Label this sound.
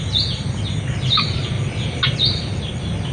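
rooster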